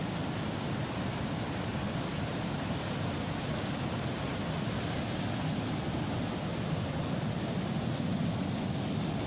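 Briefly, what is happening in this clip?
Fast mountain stream rushing white over rocks and down a small waterfall.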